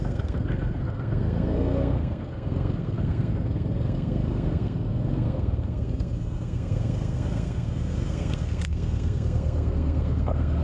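Small scooter engine running as it is ridden over rough, rutted dirt, with rattling and scraping from the bike and a sharp knock about eight and a half seconds in.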